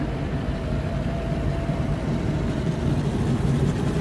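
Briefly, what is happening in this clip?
Tractor engine running with its front-mounted snow blower throwing snow off the road.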